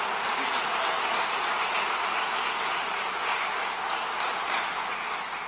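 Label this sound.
applause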